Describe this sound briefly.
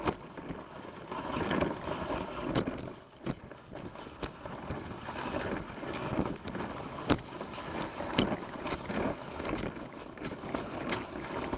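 A dog team's sled or rig running along a trail: steady noise of its travel over the trail mixed with wind on the microphone, with occasional short knocks and clicks.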